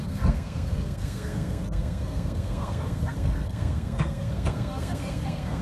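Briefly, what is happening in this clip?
Steady low rumble of a slow-moving steam-hauled excursion train, heard from the open coach coupled behind the tender of Class 8620 steam locomotive No. 8630, with people's voices faint in the background.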